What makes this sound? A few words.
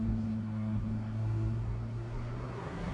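car engine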